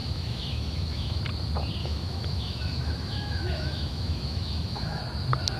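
A steady high-pitched insect buzz, like crickets, with a few faint clicks and light knocks from the washing machine's plastic casing being handled.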